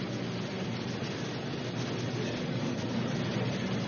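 Steady rushing noise with a faint low hum underneath, even throughout, with no distinct events.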